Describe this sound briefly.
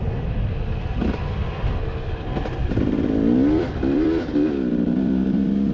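Motocross bike engine revving hard as it is ridden round a dirt track, its pitch climbing in repeated surges and dropping at each gear change or throttle lift.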